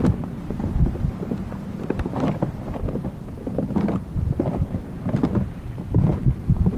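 Wind rumbling on the microphone, with scattered small clicks and knocks.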